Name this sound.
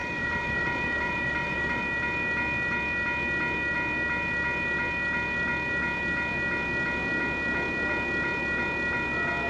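train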